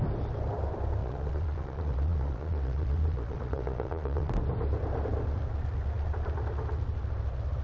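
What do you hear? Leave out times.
British and German machine-gun fire in a 1944 battlefield field recording.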